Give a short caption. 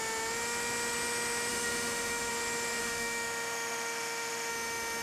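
Multistar Elite 2306-2150KV brushless motor and propeller on a Tek Sumo flying wing, picked up by the onboard camera.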